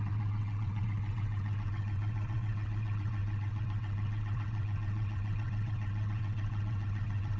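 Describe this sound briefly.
A 2005 Chevy Silverado's 5.3 L V8 idling steadily through its exhaust.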